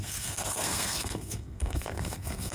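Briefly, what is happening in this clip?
A paper inner sleeve and cardboard record jacket rustle and crinkle as a vinyl LP is slid out.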